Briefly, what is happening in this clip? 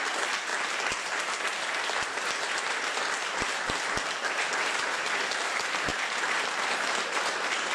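Audience applauding steadily.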